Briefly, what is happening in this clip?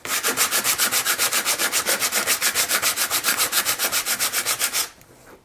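Sandpaper rubbed by hand over a dry gesso-coated bauble blank, smoothing the gesso base.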